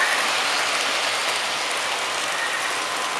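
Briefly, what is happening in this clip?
HO-scale model trains running on the layout: a steady, even whir of small metal wheels on rail and electric motors.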